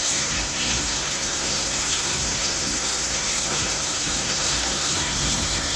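Kitchen faucet running steadily into the sink while hands are washed.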